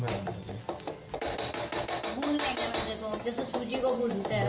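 Wooden spatula stirring and scraping clumpy flour cooked in butter (a roux for white sauce) around a stainless steel pan, with a quick run of scraping clicks in the middle, over a light sizzle.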